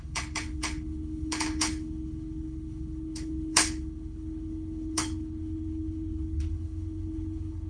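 Scattered light clicks and taps of a paintbrush against a small hand-held palette as paint is picked up and mixed, about nine in all, the sharpest about three and a half seconds in. A faint steady hum runs underneath.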